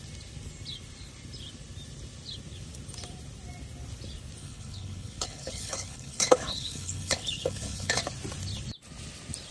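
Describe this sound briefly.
Diced onions and lamb pieces frying in hot oil in an aluminium pot over a wood fire, with a metal ladle clinking and scraping against the pot as the food is stirred.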